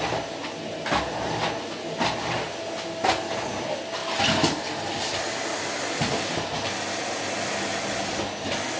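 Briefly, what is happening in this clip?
Canister vacuum cleaner running steadily, a constant hiss of suction with a steady motor whine, as its nozzle is pushed over a rug. Frequent short knocks and clacks sound throughout.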